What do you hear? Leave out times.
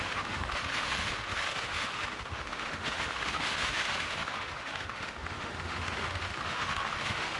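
A motorcycle on the move: a steady rushing noise with a low engine rumble underneath.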